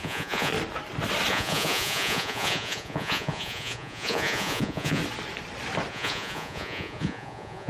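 Corrugated cardboard of a large shipping box being torn open and pulled by hand: irregular rips and scrapes with knocks against the box.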